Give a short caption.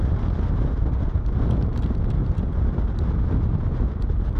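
Passenger train running at speed, heard from an open carriage window: a steady rumble of wheels on the rails mixed with wind buffeting the microphone.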